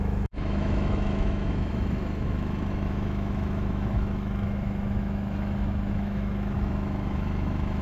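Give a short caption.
An engine on a small fishing boat running steadily at a constant low hum.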